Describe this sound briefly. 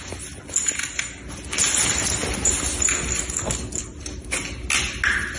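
Puppy playing with a pom-pom toy hanging from a cat tree: irregular light clicks, taps and scuffs from its claws on the hard floor and its mouth on the toy.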